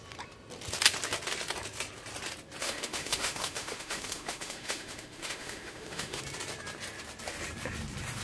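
Irregular crinkling and clicking of sticky packing tape stuck to a cat's paws as the cat walks, starting about a second in, with a sharp click at the start.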